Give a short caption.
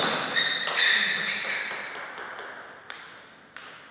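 Table tennis rally.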